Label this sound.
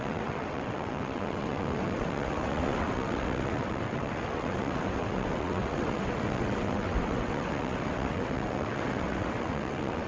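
lake waves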